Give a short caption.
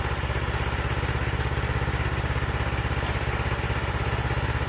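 The sawmill's 15.8 Predator single-cylinder gasoline engine idling steadily, with no change in speed.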